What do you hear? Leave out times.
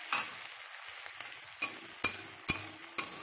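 Onions, ginger, garlic and green chillies sizzling in hot oil in a metal wok, stirred with a metal spatula that scrapes and clinks against the pan.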